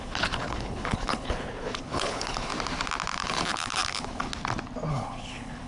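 A series of sharp clicks and knocks, with a rasping noise lasting about a second near the middle.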